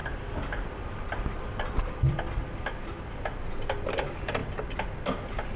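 Kieninger triple-chime wall clock's pendulum movement ticking steadily, with a dull thump about two seconds in and a sharper click about five seconds in.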